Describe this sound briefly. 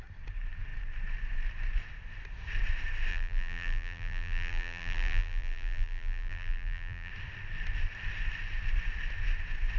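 Mountain bike descending a dirt singletrack at speed: wind buffets the head-mounted camera's microphone with a heavy rumble, over tyre and trail noise.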